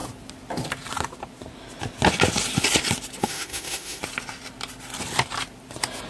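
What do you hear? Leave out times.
Paper sticker sheets rustling and crinkling, with light taps and clicks as stickers are peeled and pressed onto planner pages.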